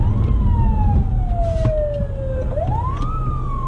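Emergency vehicle siren wailing: a quick rising sweep followed by a slow falling tone, twice, over a steady low rumble.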